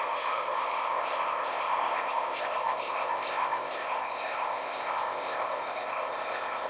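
HO-scale model freight train running along the layout track: a steady rolling rattle of wheels and cars on the rails.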